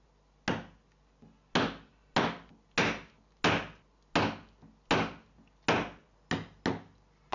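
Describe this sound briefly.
Mallet striking a Lekoza multi-prong stitching chisel through leather into a board, punching the hand-stitching holes.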